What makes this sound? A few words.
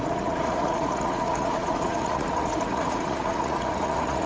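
machine hum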